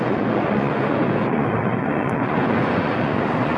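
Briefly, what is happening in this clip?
JR Freight DF200 diesel-electric locomotive running past at the head of a tank-wagon freight train: a steady low engine drone over the rolling noise of the wagons' wheels on the rails.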